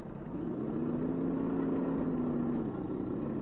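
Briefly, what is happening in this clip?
A 1:10-scale RC rock crawler's electric motor and gear drivetrain whining in throttle bursts, the pitch rising and falling with each.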